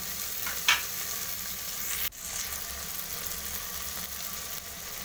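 Onions, chillies and freshly added tomatoes sizzling steadily in hot oil in an aluminium pressure cooker, with a short tap about a second in.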